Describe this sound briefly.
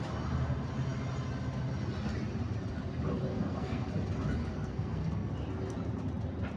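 Steady rumble of a moving car's engine and tyres on the road, growing slightly louder, with faint voices mixed in.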